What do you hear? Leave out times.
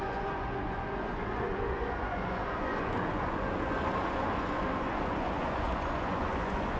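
Road traffic passing close by: a car goes by.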